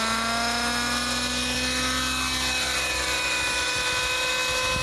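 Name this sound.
RC helicopter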